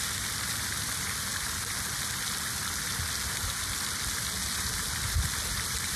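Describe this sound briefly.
Steady hiss of running water.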